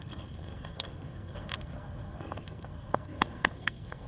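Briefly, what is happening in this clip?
A flying insect buzzing close by in two spells, its pitch wavering, over a steady hiss. Scattered sharp clicks and ticks break in.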